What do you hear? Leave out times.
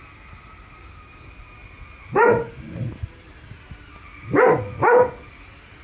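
Dalmatian barking.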